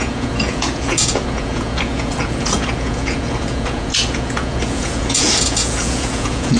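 Chopsticks clicking now and then against a bowl: a handful of light, separate clicks a second or so apart, over a faint low hum.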